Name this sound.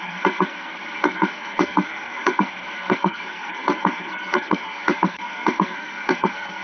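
computer mouse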